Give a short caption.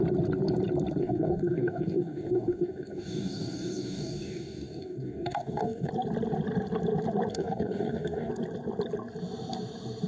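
Underwater recording of a scuba diver breathing through a regulator.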